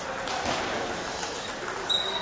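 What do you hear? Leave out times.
Many voices chattering and echoing in a large gymnasium, with a few sharp clicks of a table tennis ball on bat and table.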